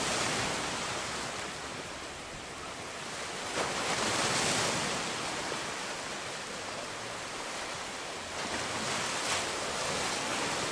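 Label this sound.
noise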